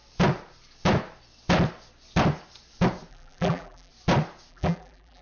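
A paper sugar bag packed with baby powder being banged down on a table, eight loud thuds at an even pace of about three every two seconds, stopping about four and a half seconds in. The pounding packs the powder down so that the bag goes hard.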